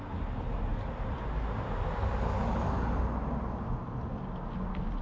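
A car passing on the street, its tyre and engine noise swelling to a peak about two and a half seconds in and then fading, over a steady low rumble.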